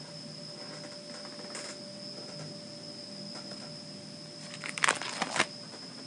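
Plastic binder page sleeves rustling and crinkling as the pages are handled, in a short burst of crackles about five seconds in, over a faint steady high whine.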